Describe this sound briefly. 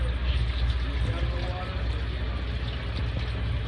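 Fishing boat's engine running with a steady low drone.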